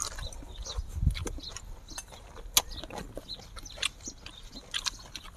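Close-miked eating sounds: wet chewing, lip-smacking and scattered mouth clicks from people eating octopus and instant noodles, with a low thump a little past a second in.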